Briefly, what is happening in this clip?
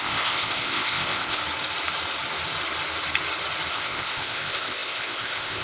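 Steady cooking noise of a vegetable gravy bubbling in a frying pan on the stove, with a low, constant hum underneath.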